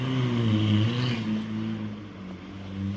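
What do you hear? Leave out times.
Off-road 4x4's engine revving hard under load, its pitch rising and falling.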